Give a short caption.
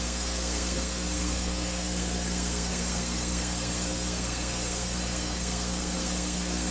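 Steady low electrical hum with an even hiss over it, unchanging throughout: mains hum and tape noise on an old videotape transfer, with no game sound audible.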